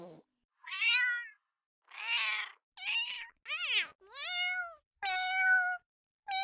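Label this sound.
cat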